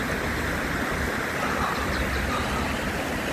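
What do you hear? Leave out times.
Shallow stream water running steadily over rocks: a continuous rushing noise with a low rumble underneath.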